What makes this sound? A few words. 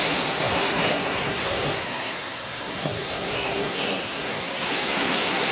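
ocean waves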